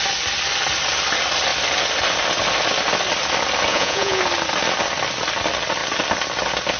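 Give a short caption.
Cooked rice hitting hot oil in a large metal pot, crackling and sizzling loudly as it starts to fry.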